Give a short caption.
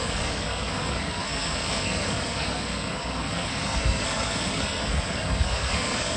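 Steady rush of water pouring over a concrete spillway.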